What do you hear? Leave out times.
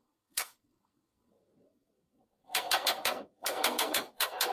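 Small magnetic balls clicking as they snap together.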